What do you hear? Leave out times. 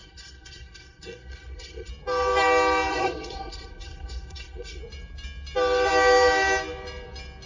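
Locomotive air horn sounding the grade-crossing signal: two long blasts, a short one.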